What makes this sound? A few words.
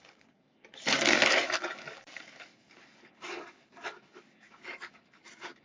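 rustling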